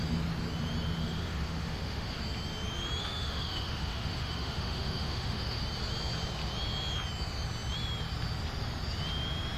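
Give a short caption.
Hobbyking Talon V1 quadcopter's motors and propellers whining in flight, the high pitch wavering up and down as the throttle changes, over a steady low rumble.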